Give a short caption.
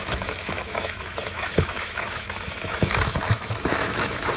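Latex modelling balloons squeaking and rubbing as they are twisted and pressed together into a balloon figure, a steady crinkly rustle full of small clicks.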